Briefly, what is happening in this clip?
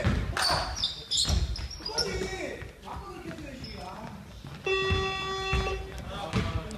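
A basketball bouncing on a wooden gym floor during play, with players' voices and shouts ringing around a large hall.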